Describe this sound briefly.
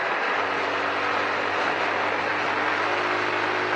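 Wind rushing over the microphone of a TVS Apache RTR 200 4V motorcycle at road speed, ridden in Rainy mode.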